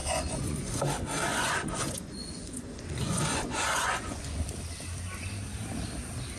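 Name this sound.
rain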